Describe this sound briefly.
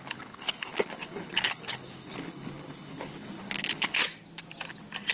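Fabarm 12-gauge tactical shotgun fired in quick strings.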